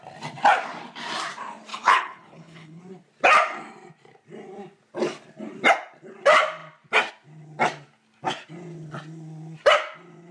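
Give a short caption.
Welsh corgi puppy barking and growling at a toilet bowl brush it is attacking.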